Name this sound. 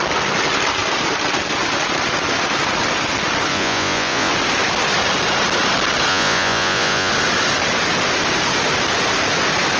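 firecrackers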